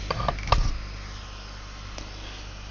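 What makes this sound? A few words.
clicks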